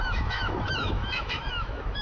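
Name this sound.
gull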